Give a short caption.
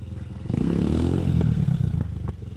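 Yamaha TTR150 mini dirt bike's single-cylinder four-stroke engine running loud through an aftermarket sport exhaust.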